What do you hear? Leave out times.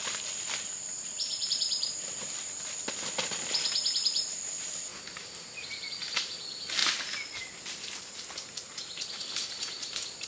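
Forest ambience: a steady high-pitched insect drone, scattered bird chirps, and footsteps crackling through dry leaf litter.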